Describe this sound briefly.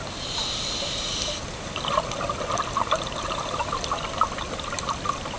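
Scuba diver breathing through a regulator underwater: a short hissing inhale.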